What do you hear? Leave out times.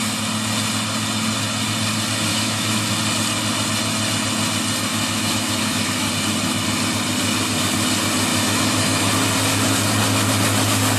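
Tractor engine running under load as it pulls a SIP disc mower combination cutting grass, with the mower drive adding a steady whine.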